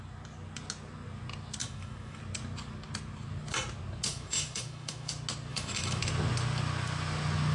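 Small metal pressure-washer pump parts (seal housings and fittings) clicking and clinking against each other as they are handled and fitted, with a run of sharper clinks around the middle. A low steady hum runs underneath, and a soft rustling hiss builds near the end.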